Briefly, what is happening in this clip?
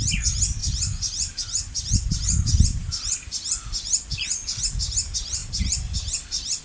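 Outdoor ambience of rapid, evenly repeated high-pitched chirping, with a few short downward-sliding bird calls.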